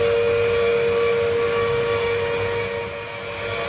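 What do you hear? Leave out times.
CNC wood router running a cutting job, its spindle giving a steady whine over a rushing noise.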